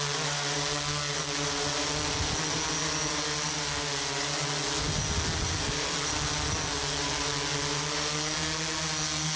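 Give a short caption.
Multicopter's electric motors and propellers buzzing steadily in flight, a stack of tones wavering up and down together, with a constant high whine above.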